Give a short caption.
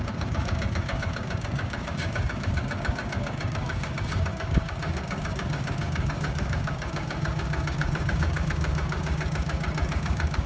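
Kubota walking tractor's single-cylinder diesel engine running steadily as the tractor is driven into a gravel pile, its exhaust beating out fast, even pulses.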